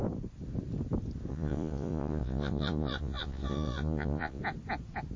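Water splashing and churning as a large crappie thrashes beside the boat and is lifted out by hand. In the second half comes a run of short high-pitched calls, the last of them evenly spaced at about five a second.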